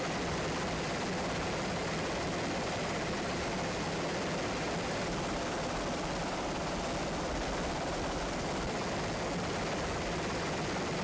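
Steady, unchanging aircraft drone heard from aboard the filming aircraft, with no blast or impact standing out.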